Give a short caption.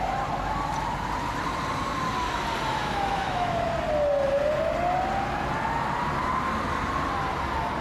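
Distant emergency-vehicle sirens on a slow wail.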